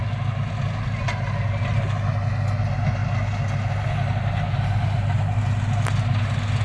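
Tractor diesel engine running steadily under load with a low, even drone as it pulls a seed drill sowing wheat into mulched rice stubble.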